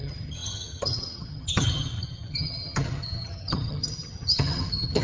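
Basketball dribbled on a hardwood gym floor, bouncing irregularly about once a second, with short high squeaks of sneakers on the court.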